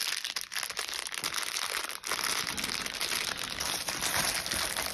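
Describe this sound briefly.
Clear plastic packaging crinkling and rustling as a diamond painting kit's bagged drills and plastic-covered canvas are handled, with many small crackles.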